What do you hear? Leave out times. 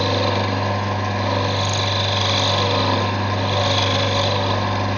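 A few handling clicks at the lathe.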